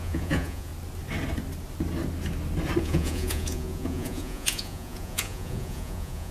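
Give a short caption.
Paper being handled and stuck down with a tape-runner adhesive: scattered light clicks, taps and soft rustles.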